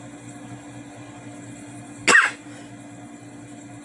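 A single short cough about two and a half seconds in, over a steady low background hum.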